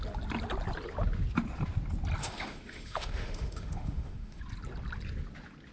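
Shallow muddy water sloshing and splashing as a person wades through it and gropes under the surface by hand, with scattered small splashes.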